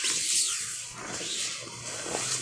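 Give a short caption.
Rustling of clothing and body on a yoga mat as a person lies down from sitting.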